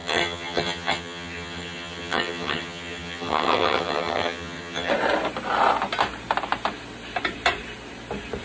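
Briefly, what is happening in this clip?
A plastic ladle and a metal canning funnel knocking and clinking against a stainless steel pot and glass canning jars while hot jelly is ladled into the jars. There are a handful of sharp clinks.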